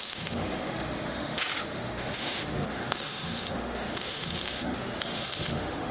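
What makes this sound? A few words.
welder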